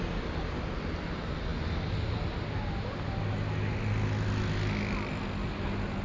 Sec., Yonghe Rd., Yonghe Dist., New Taipei City - soundwalk
walking in the street, Sony PCM D50 + Soundman OKM II